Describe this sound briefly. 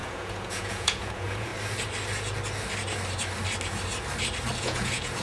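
Wooden parts of a hand-turned slotted-yoke (Scotch yoke) mechanism rubbing and ticking as the pin slides in the yoke's slot.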